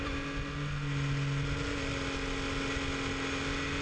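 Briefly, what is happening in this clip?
Yamaha Tracer 900's three-cylinder engine under way, its revs climbing and dropping again and again as the bike is ridden through a run of bends, with sudden pitch steps between the climbs.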